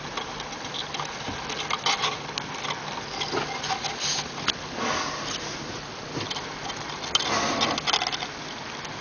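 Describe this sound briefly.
Dwarf hamster gnawing at a millet spray, cracking the seeds in quick, irregular little clicks.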